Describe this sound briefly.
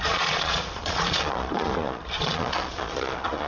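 Rawhide lacing being worked loose and pulled through the laced back of a bison-rawhide frame drum: a run of irregular scraping and rubbing pulls, over a steady low hum.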